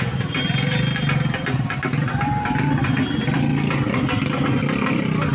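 Several motorcycle engines running close by in slow, dense traffic, steady throughout, with bits of clatter.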